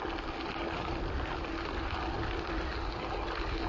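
Bicycle rolling along a gravel trail: tyres crunching over loose gravel with small rattles and clicks from the bike, over a steady low rumble of wind on the handlebar-mounted camera's microphone and a faint steady hum.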